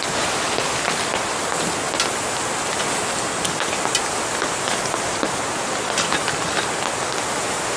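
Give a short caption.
Small wood campfire crackling: sharp, irregular pops and snaps over a steady hiss.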